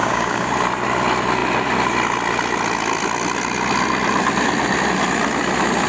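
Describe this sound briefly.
Diesel farm tractor engine running steadily under load as it drives a rotary tiller through wet paddy mud.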